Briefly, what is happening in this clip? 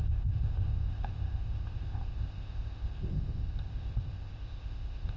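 Steady low rumble of wind buffeting the microphone, with water rushing along the hull of a racing yacht under sail. A few faint knocks come from gear on deck.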